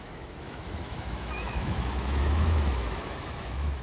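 Volkswagen Transporter van ploughing through deep floodwater at a ford: a rush of splashing bow wave over a low engine rumble, growing louder as it passes close and loudest a little past halfway.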